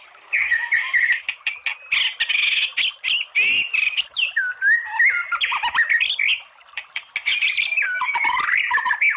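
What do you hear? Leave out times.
White-rumped shama (murai batu) singing: quick, varied whistled and chattering phrases.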